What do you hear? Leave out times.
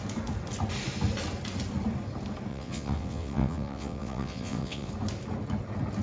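Lime halves squeezed by hand over a metal spoon into a small ceramic bowl of dipping sauce: faint wet squelching and dripping, with scattered light clicks of the spoon against the bowl, over a low steady hum.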